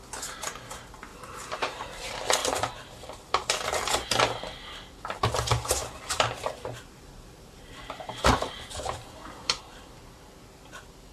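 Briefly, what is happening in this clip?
Plastic blister packaging and small objects handled on a desk: an irregular run of clicks, crinkles and light knocks.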